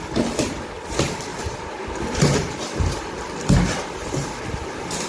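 A box cutter slicing the packing tape on a cardboard carton, with sharp scrapes and knocks of the cardboard every second or so.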